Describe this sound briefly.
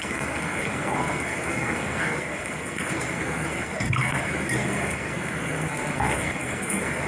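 Wet squishing of hands rubbing a spice-and-tomato marinade into raw chicken legs in a glass bowl, with a few light knocks against the bowl.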